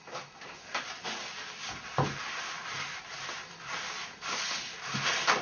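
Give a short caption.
Toilet paper being unrolled, rustling and torn into pieces, with one sharp knock shortly before the rustling starts.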